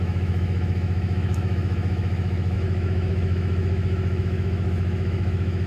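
A boat engine running steadily at idle: a low, even drone with a fast regular pulse.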